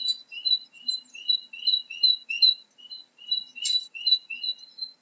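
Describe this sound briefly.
A small animal calling.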